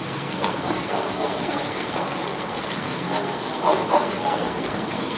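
Steady splashing of an outdoor garden fountain, with a few faint short sounds over it, the loudest pair about three and a half seconds in.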